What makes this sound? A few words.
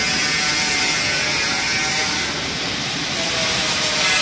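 machinery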